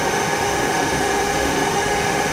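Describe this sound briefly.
A steady hum made of several held tones over a faint hiss, unchanging in level.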